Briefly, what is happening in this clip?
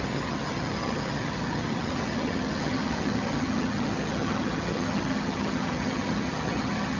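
Horizontal hydraulic baler running: a steady machine hum from its motor and hydraulic pump, with a few constant tones over a dense mechanical noise.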